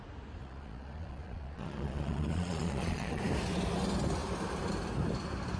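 Street ambience: road traffic running by, with wind on the microphone. It gets louder about one and a half seconds in, with a low steady engine hum under the noise.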